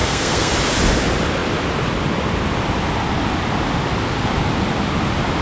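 Steady rush of a waterfall, an even roar of falling water; its hiss dulls a little about one and a half seconds in.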